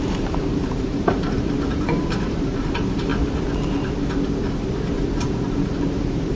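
Light, irregular clicks and ticks of nuts being finger-tightened onto the bolts of a pole-mounting bracket, over a low steady hum.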